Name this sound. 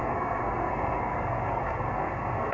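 room hum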